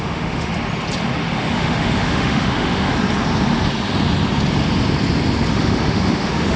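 Steady outdoor ambient noise, a low rumble with no distinct events.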